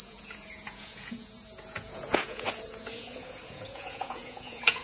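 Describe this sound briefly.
A steady high-pitched insect chorus, with faint voices in the background and occasional sharp knocks.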